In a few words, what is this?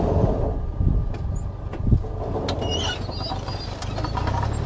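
tractor engine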